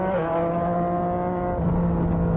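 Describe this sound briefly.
Yamaha MT-09's inline three-cylinder engine through a Yoshimura R55 slip-on exhaust, running under way at cruising speed.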